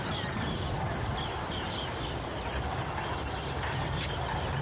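Outdoor ambience of insects chirring steadily at a high pitch, with short scattered bird chirps over a low rumbling background noise.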